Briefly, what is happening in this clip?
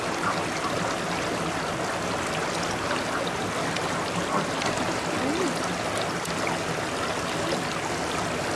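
Shallow stream running steadily over rocks, with a few small clicks and taps scattered through it.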